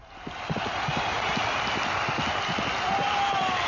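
Racetrack sound of trotting horses going past: an irregular patter of hoofbeats over a steady crowd noise that comes up from silence at the very start. A few drawn-out shouts or calls stand out about three seconds in.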